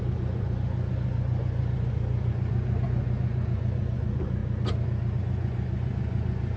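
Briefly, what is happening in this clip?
JCB backhoe loader's diesel engine running steadily, heard from the operator's cab.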